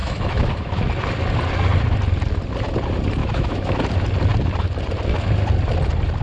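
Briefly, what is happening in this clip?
Enduro dirt bike running as it is ridden along a rough trail, its engine sound swelling and easing, with a few scattered knocks.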